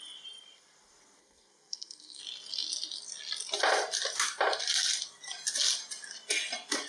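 Hands smoothing an oiled plastic sheet over a wooden board: crinkling and rustling that starts about two seconds in, then turns into irregular sharp crackles, several a second.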